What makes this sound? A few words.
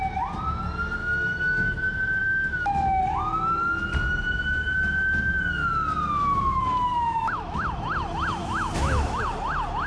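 siren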